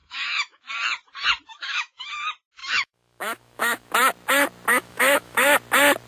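Duck quacking in two runs: first an uneven string of about seven quacks, then, after a short pause, about ten louder quacks evenly spaced at roughly two and a half a second over a faint low hum.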